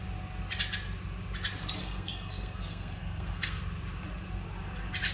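Caged lovebirds giving several short chirps spaced out, with one brief higher whistled note about halfway through, over a steady low hum.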